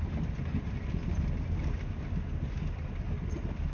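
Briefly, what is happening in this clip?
Jeep Wrangler driving slowly over a rough dirt track, heard from inside: a steady low rumble of engine and tyres, with scattered small clicks and knocks as the vehicle jolts over the ruts.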